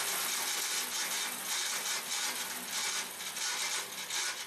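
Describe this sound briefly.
Bandsaw cutting through a fresh ash log, slicing a slab off its back, with the dust extractor running. The cut goes on steadily.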